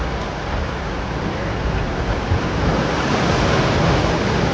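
Ocean surf washing against rocks, a steady rush that swells about halfway through.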